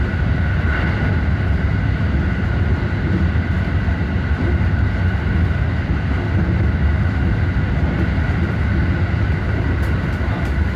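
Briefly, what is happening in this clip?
JR Central 313 series electric train running at speed, heard inside its leading car: a steady rumble of wheels on rail with a faint steady whine, and a couple of sharp clicks.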